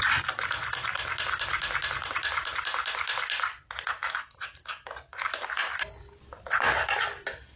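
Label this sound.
spoon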